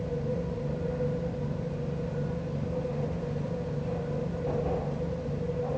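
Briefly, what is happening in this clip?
MTR C-train metro car running through a tunnel, heard from inside the cabin: a steady rumble with a steady whine.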